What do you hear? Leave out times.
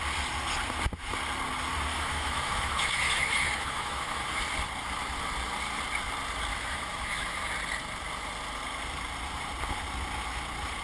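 Go-kart engine running at racing speed, heard from on board, with wind on the microphone adding a heavy low rumble.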